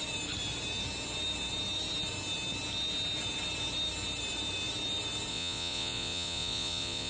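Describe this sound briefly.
Small electric winch motor on an SCX10 RC crawler reeling in its line under load, pulling another RC truck toward it: a steady high-pitched whine.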